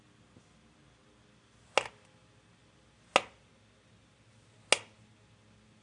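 A kitchen knife slices down through moulded play sand in four crisp, sharp strokes, about a second and a half apart.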